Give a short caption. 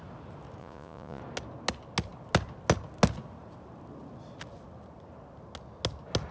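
Hammer driving roofing nails through an asphalt ridge cap shingle.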